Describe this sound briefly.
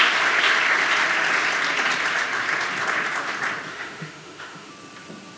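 Audience applauding.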